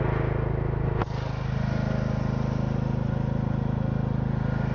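1979 Sears GT16 lawn tractor's engine running steadily as the tractor drives along a dirt road. A sharp click about a second in, after which the engine note changes slightly.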